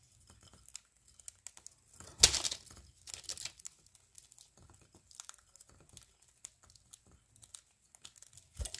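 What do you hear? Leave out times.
Budgies cracking and hulling seed at a feeding dish: an irregular run of small cracks and clicks, with the newspaper under them crinkling and rustling as they shuffle about.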